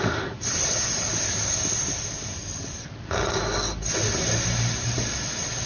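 A person acting out sleep breathing for the book's 'zzzzzz ssssss': a long soft hissing out-breath, a short louder in-breath a little after three seconds in, then another long soft hiss.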